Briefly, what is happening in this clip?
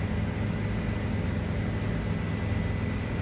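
Helicopter in steady flight heard from inside the passenger cabin: a loud, constant low drone of rotor and engine with a thin steady high whine over it.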